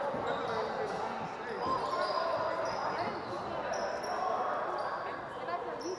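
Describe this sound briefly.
Basketball game on a hardwood gym floor.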